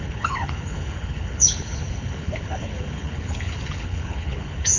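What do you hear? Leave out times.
Outdoor pond-side ambience.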